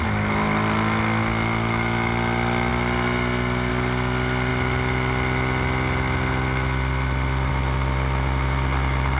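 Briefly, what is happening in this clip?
Yamaha Raptor 700 sport quads' single-cylinder engines with aftermarket intake and exhaust, running loud and revved in short bursts.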